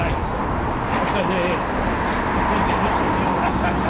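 Steady city-street traffic noise with several men's voices talking over one another in the background, and a laugh near the end.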